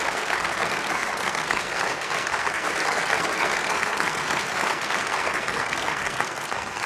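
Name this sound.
audience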